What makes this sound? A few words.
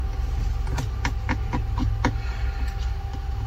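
screwdriver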